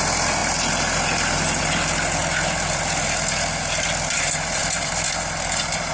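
Fiat 615 tractor's diesel engine running steadily as it pulls a disc harrow through ploughed soil, slowly fading as the tractor moves away. A few sharp clicks about four to five seconds in.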